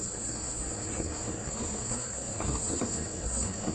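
Steady high-pitched insect chorus, with a few faint clicks and knocks in the second half.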